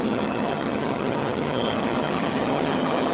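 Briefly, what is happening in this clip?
Intermodal freight cars loaded with trailers and containers rolling past close by: a steady, loud rumble and rattle of steel wheels on rail, with faint short wheel squeals here and there.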